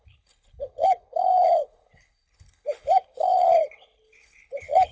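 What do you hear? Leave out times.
Spotted dove cooing.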